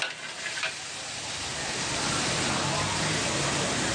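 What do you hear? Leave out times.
Stir-frying in a wok over a gas burner: a steady sizzle, with a metal ladle and spatula repeatedly scraping and clanking against the pan.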